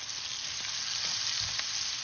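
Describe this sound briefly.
Sliced onions and spices frying in coconut oil in a wok, a steady sizzle, with two sharp knocks.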